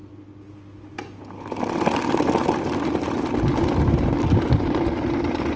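Electric table fan running close up: a sharp click a little over half a second in, then a loud, steady whirring rush of air from the spinning blades, with a low uneven rumble under it.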